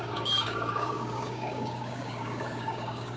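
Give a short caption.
Diesel engine of a John Deere 5045 D tractor running steadily at low revs, a constant low hum as the tractor hauls its loaded trolley.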